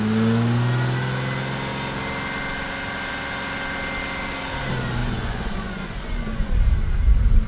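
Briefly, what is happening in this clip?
2002 Ford Mustang's 3.8-litre V6 heard at the tailpipe through the stock exhaust, which has a leaking passenger-side exhaust manifold. It idles fast just after start-up and settles.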